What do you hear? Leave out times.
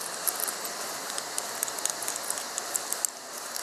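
Knife blade shaving a wooden spoon blank by hand: short, irregular scraping strokes with sharp little clicks as the edge cuts the wood.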